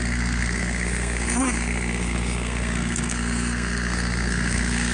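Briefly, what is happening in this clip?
A steady mechanical hum, like an engine running at a constant speed, with a few brief faint sounds and light clicking on top.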